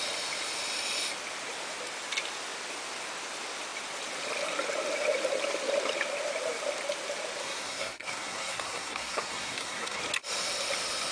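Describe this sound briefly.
Underwater sound of scuba diving: a steady bubbling hiss, broken a few times by short bursts of regulator breathing and exhaust bubbles.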